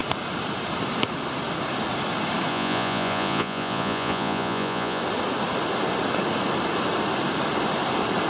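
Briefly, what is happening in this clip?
The steady rush of white water pouring down the stepped rock cascades of Liffey Falls, heard close up, with a few brief clicks over it.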